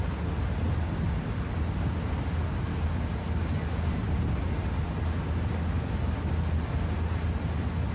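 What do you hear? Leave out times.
Passenger ferry's engine running steadily under way, a low, even drone, mixed with the rush of its wake and wind on the microphone.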